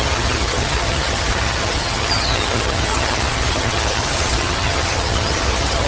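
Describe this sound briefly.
Outdoor ambience.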